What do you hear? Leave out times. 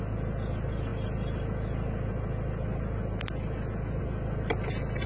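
Car engine idling, a steady low hum heard from inside the cabin.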